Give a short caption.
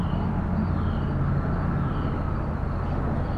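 Steady low motor hum.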